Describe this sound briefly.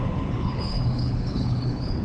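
Sydney Trains double-deck electric train pulling in and stopping: a steady high squeal and a whine falling in pitch as it slows.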